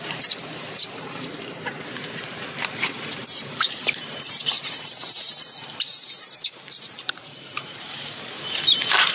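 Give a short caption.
Scattered soft clicks and crackles of a long-tailed macaque chewing mango and of monkeys shifting on dry leaves.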